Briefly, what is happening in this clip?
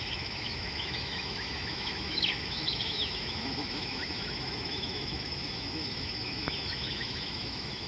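Bush ambience: a steady high-pitched insect drone, with many short bird chirps scattered through it, over a low background rumble.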